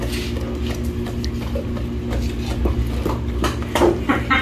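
Dogs begging for cheese, claws clicking on a hard floor and mouths licking at a hand, over a steady low room hum. A short high cry comes near the end.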